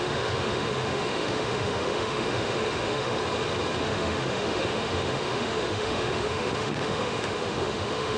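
NuTone ceiling exhaust fan running, a steady whir of moving air with a faint hum in it. A light click sounds shortly after the start and another near the end.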